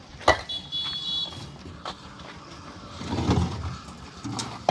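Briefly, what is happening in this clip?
Fired clay bricks clacking against one another as they are stacked by hand, a handful of sharp separate knocks.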